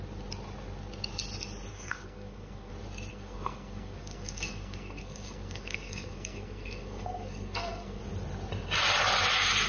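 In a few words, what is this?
gearbox parts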